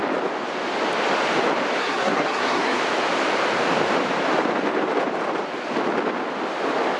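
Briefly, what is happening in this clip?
Heavy storm surf from a nor'easter, breaking and washing up the shore in a steady, continuous rush, with wind buffeting the microphone.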